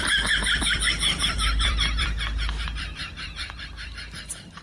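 A cat giving a rapid, even series of short high chirps, about five a second, loud at first and fading out toward the end.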